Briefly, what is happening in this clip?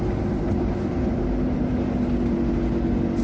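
A car being driven, heard from inside the cabin: a steady engine and road rumble with a low hum.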